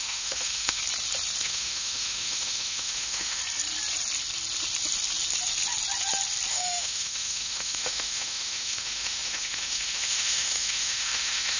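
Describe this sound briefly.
Whole fish sizzling steadily in hot oil in a wide metal wok, with now and then a click of the metal slotted spoon against the pan as the fish are turned.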